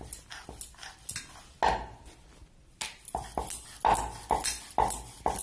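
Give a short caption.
Rolling pin knocking and clacking on a round rolling board as a round of dough is rolled out thin.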